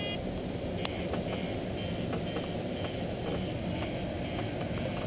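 Steady rush of airflow over the canopy of a Schweizer 1-34 glider in gliding flight, heard inside the cockpit, with a few faint short beeps.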